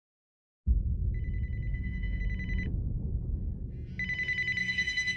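Telephone ringing twice with a high trilling ring, the second ring cut off short, over a low rumble that starts about half a second in.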